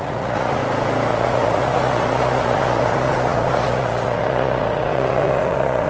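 Polaris Sportsman 570 ATV's single-cylinder engine running steadily while riding along a trail, getting a little louder about half a second in.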